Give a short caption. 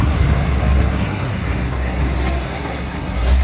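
Hyundai Terracan 4WD crawling past close by on a dirt track, its engine running at low revs, mixed with wind rumbling on the microphone.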